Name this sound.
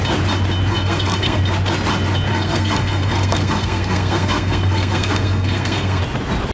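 train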